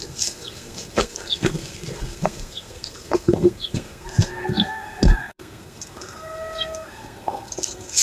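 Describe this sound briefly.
Hens clucking in the background while plastic cling film crackles under hands.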